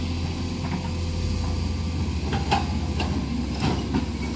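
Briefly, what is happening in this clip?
A large SANY hydraulic excavator's diesel engine runs steadily with a heavy low rumble while it digs its bucket into mud. Short knocks come now and then, a cluster of them late on.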